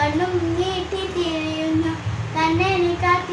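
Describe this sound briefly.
A young girl singing solo, holding long notes that waver slightly in pitch, with brief breaths between phrases.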